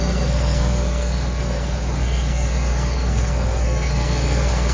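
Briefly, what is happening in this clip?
Vögele asphalt paver's diesel engine running steadily at close range.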